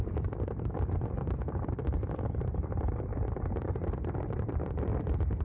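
Aerial fireworks barrage: a dense, rapid crackle of many small pops over a steady low rumble of shell bursts, loud throughout.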